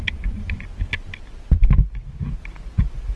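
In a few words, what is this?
rain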